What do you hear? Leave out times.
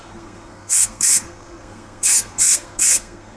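Spray paint hissing out in short bursts, often two to four in quick succession, as metallic red paint goes onto a small die-cast car body. A steady low hum runs underneath.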